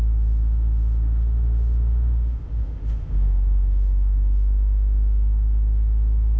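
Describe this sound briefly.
Inside the cab of a Scania S500 truck on the move: a loud, steady low rumble of engine and tyres on a wet road, dipping briefly in level several times.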